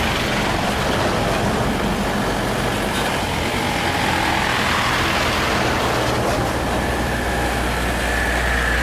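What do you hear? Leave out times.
Several diesel school buses running and pulling away one after another.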